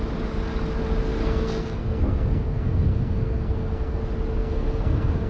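Steady low rumble of the ferry Blue Star Patmos's machinery running, with a constant mid-pitched hum over it and wind buffeting the microphone.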